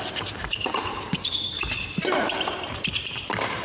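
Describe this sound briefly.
Tennis rally on an indoor hard court.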